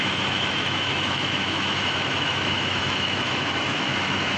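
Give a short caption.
Steady hum of running paper-straw packing machinery.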